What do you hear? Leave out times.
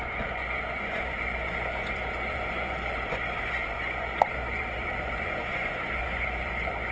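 Waterproof camera being handled and dunked into the sea.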